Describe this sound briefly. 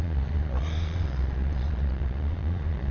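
Steady low rumble of idling diesel trucks.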